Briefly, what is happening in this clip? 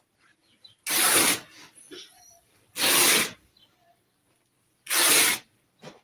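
Cotton cloth rustling and swishing as it is handled, folded and shaken out.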